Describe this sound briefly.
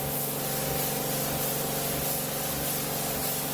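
A pressure washer sprays water across a soaked rug: a steady hiss with a faint machine hum underneath.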